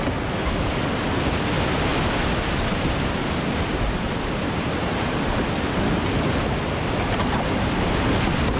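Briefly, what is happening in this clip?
Whitewater rapids rushing loud and steady, heard up close from the river.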